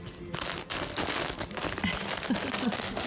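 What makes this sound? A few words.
wrapping paper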